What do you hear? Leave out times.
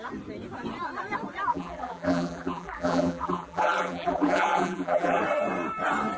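A lion cub and a tiger cub play-fighting, growling and snarling at each other, mixed with people's voices.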